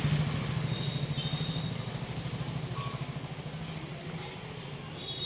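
A motorcycle engine running with a rapid, even low pulse, fading steadily over a few seconds as it moves away.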